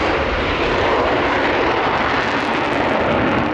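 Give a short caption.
Fighter jet's engines running loud as it takes off and climbs away.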